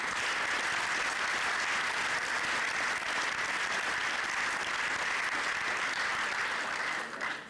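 Audience applauding: clapping that starts at once, holds steady for about seven seconds, then dies away near the end.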